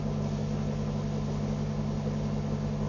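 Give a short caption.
Small airbrush compressor running with a steady hum, with a constant hiss of air.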